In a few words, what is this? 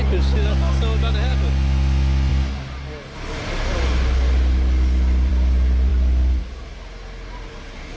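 subwoofer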